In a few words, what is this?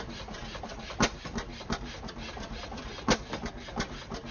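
stationary engine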